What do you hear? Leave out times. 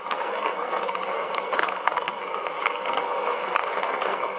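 Steady rushing road noise of road bicycles ridden at speed on asphalt, tyre hum and wind mixed together, with occasional small ticks and knocks.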